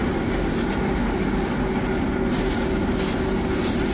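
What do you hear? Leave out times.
Working noise in a traditional sangak bakery: a steady low mechanical hum with one constant tone, with sharp clicks and knocks scattered through it.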